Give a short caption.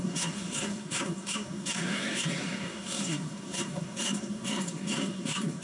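A hand brush scraping in quick repeated strokes across the fins of an Amana air conditioner's outdoor condenser coil, scrubbing off a thick coat of lint and dirt. The clogged coil is the cause of the unit not cooling.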